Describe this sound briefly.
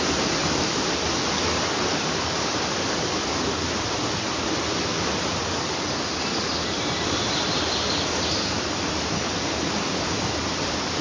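Floodwater of a river in spate rushing past, a steady, even rush of water.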